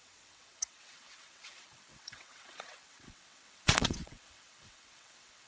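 A hiking backpack being taken off: faint clicks and rustling of straps and buckles, then a loud rustling knock about three and a half seconds in as the pack comes down.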